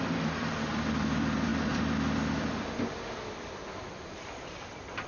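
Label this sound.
car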